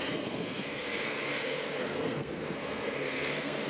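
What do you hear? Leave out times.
Lockheed CC-130J Hercules taxiing on the ground, its four Rolls-Royce AE 2100D3 turboprops and six-bladed propellers running as a steady drone with a whine.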